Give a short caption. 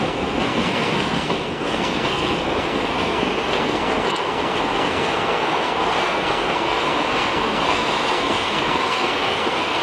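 Bombardier R62A NYC Subway car running at speed through a tunnel, heard from inside the car: a loud, steady rumble of wheels on rail with a few brief clicks over rail joints.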